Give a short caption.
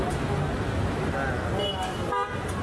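Car horns honking in busy street traffic.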